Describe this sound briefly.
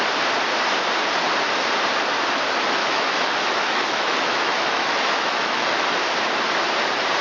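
High-speed can conveyor line running, cans streaming past: a loud, steady, even rush of noise with no distinct beat.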